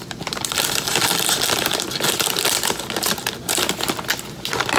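Crinkly plastic snack bag rustling as scissors cut across its top to open it, a run of short crackles.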